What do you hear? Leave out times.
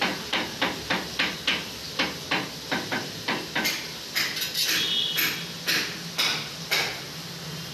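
A mallet tapping ceramic wall tiles to bed them into their cement mortar.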